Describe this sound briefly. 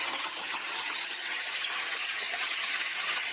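Croaker fish pieces deep-frying in very hot oil.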